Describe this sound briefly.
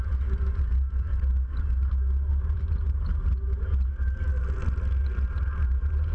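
Motorcycle riding along a road, its engine running steadily under a constant deep wind rumble on a bike-mounted camera's microphone.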